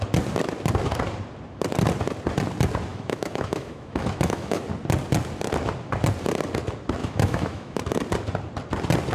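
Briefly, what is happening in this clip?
Fireworks going off in dense volleys of rapid bangs and crackles, with only brief thinnings between volleys.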